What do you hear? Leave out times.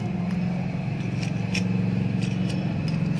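Screwdriver clicking and scraping on the metal thermostat of an electric iron as its adjusting screw is loosened, with several sharp ticks over a steady low hum.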